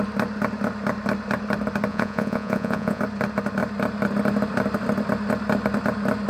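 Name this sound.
car engine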